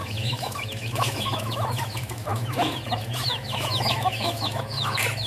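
A flock of chickens clucking, with chicks peeping in quick, high, falling notes throughout.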